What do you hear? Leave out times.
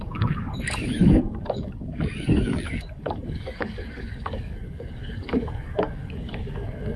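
A plastic sit-on-top kayak drifting on light chop: water laps at the hull, and the hull and deck gear make many small knocks and clicks.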